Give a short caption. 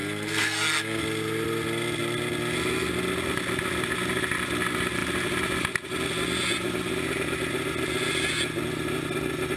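Supercharged Yamaha RX-1 snowmobile's four-stroke inline-four engine, heard from on board.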